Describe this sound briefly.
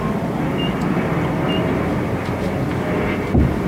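Steady low hum of a petrol station heard from inside a parked car while it is being refuelled.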